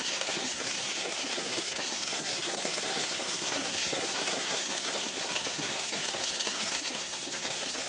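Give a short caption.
Heavy hail, stones about an inch across, pelting the ground and nearby surfaces: a steady, dense clatter of countless small impacts over a hiss.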